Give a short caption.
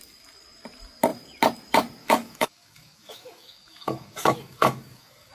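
Claw hammer driving nails into a wooden roof beam.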